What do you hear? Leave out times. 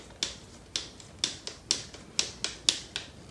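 Hex driver turning a screw into an RC car's rear shock tower and transmission.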